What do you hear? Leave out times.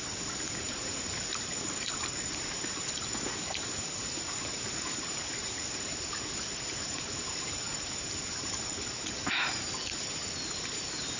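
Steady high-pitched drone of an insect chorus in the forest, one unbroken tone throughout. Scattered light clicks and rustles sit under it.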